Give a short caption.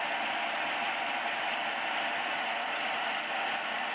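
Vertical milling machine running steadily as its cutter skims the gasket face of a cylinder head, resurfacing the head. The machining noise is continuous and even.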